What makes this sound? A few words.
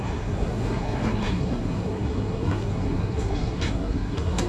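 room noise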